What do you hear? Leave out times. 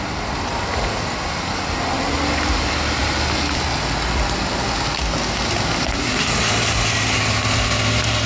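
Jeep Wrangler engine running as the Jeep drives off-road over muddy, rutted track, with a steady rush of tyre and terrain noise.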